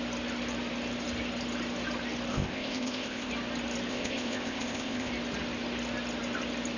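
Steady hiss with a constant low hum, and faint rustling now and then.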